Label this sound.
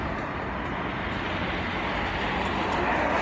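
vehicle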